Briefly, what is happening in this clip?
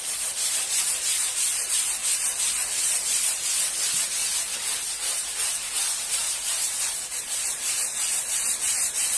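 A hand scrub brush scrubbing a soapy, foamy rug with rapid, scratchy back-and-forth strokes.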